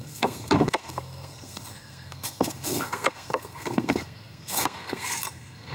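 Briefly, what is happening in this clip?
Kitchen knife cutting into a raw bottle gourd on a wooden chopping board, with the split pieces handled and pulled apart: irregular sharp taps and short crunches of the blade through the firm gourd and against the board.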